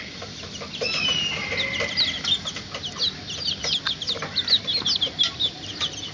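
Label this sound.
chicken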